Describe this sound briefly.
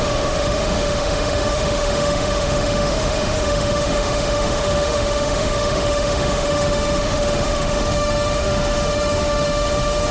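A micro long-range FPV quadcopter's motors give a steady, unchanging whine as it holds climbing throttle. Loud, even hiss from the analog FPV recording lies under the whine.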